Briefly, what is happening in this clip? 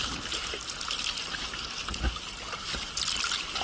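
Water trickling and splashing with small drips and clicks, from a sea kayak paddle dipping into the water and dripping off the blade.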